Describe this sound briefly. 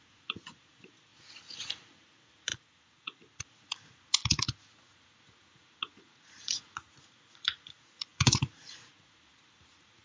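Scattered clicks and keystrokes from a computer keyboard and mouse during code editing.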